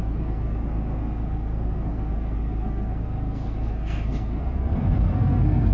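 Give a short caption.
Isuzu Erga Mio (KK-LR233J1) city bus diesel engine heard from inside the cabin: it idles steadily.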